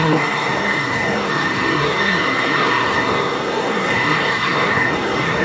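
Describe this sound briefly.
Sanitaire commercial upright vacuum cleaner running steadily while pushed over carpet, its motor holding a steady high whine.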